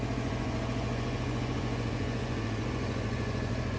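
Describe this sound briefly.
Ursus 914 Turbo tractor's turbo diesel running steadily under load.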